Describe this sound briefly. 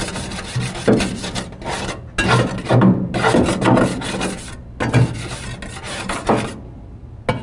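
Hand scraper rasping against the steel inside of a Coyote pellet grill's body, scraping off stuck-on grease and ash. It goes in runs of quick back-and-forth strokes, broken by a few short pauses.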